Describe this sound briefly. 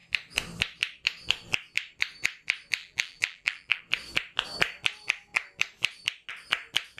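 Head-massage percussion: the barber's hands slapping the client's head in a fast, steady run of sharp, clap-like strokes.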